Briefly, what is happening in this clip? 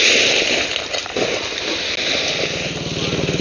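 Crunching and rustling close to a helmet-mounted camera as a rider moves about in snow beside a fallen trials motorcycle.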